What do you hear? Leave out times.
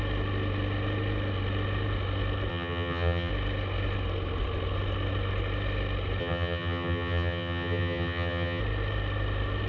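Honda TRX450 ATV's single-cylinder four-stroke engine running while riding a rocky trail.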